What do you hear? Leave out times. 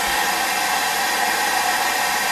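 Hairdryer running steadily, blowing air onto a diamond-painting canvas to heat it and ease out creases.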